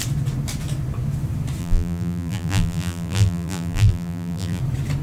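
Soccer trading cards from freshly opened Donruss packs being flipped through by hand: scattered soft clicks and slides of card stock, the sharpest about three and a half seconds in, over a low steady hum.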